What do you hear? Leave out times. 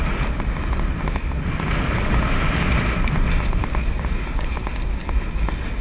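Wind buffeting the microphone of a GoPro mounted on a moving bicycle, a steady low rumble mixed with the hiss of tyres on pavement and occasional faint knocks.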